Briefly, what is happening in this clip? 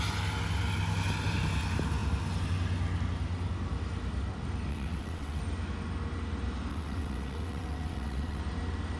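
Street traffic with city buses.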